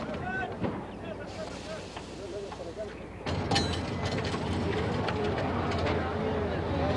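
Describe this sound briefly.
Unclear background voices of a work crew and a few sharp knocks as they work at the wheels of a derailed railway car.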